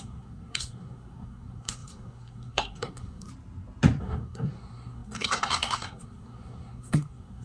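Plastic squeeze sauce bottles being handled: scattered sharp clicks and taps, a thump about four seconds in, and a brief crackling rustle about five and a half seconds in.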